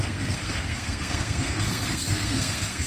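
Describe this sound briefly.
Indian Railways goods train of covered wagons rolling past, its steel wheels rumbling and clattering steadily on the rails.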